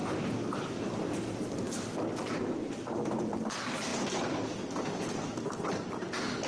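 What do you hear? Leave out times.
Candlepin bowling alley noise: balls rolling along the wooden lanes in a steady rumble, with pins clattering and knocking now and then.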